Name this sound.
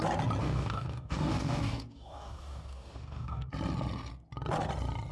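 lion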